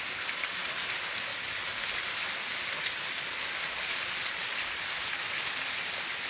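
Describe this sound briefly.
Small waterfall splashing down over rock: a steady hiss of falling water.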